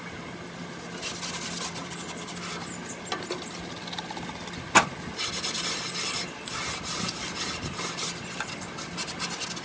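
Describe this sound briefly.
Paper towels rubbing and scrubbing against the inside walls of a gas grill's cookbox, wiping out greasy residue.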